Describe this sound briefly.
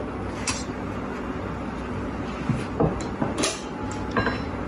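Stainless-steel kitchenware clinking: a spatula and ladle knocking against a steel plate and bowl, several short separate clinks over a steady low background hum.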